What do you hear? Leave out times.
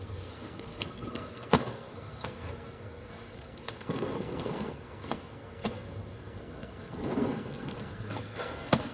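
Warehouse work sounds: irregular sharp knocks and clatter of goods and pallets, over a faint thin whine that drifts slowly in pitch.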